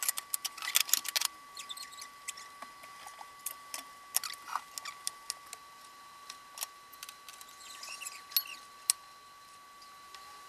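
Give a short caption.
Chef's knife slicing tomatoes on a wooden cutting board.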